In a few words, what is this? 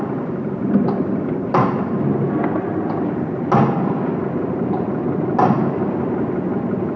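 knocking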